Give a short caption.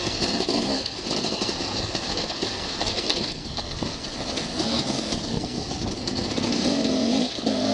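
Enduro motorcycle engine running onboard on a rough gravel track, swelling with the throttle several times, with knocks and rattles from the bike over the stones.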